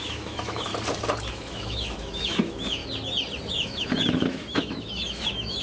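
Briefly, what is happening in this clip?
A crowd of chicks peeping, many short high-pitched calls overlapping without a break. A few brief knocks and rustles break in now and then.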